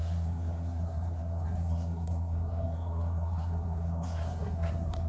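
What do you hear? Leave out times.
A steady low hum with several sustained higher tones runs throughout, and a handful of sharp crackles come from a wood campfire burning sheets of paper.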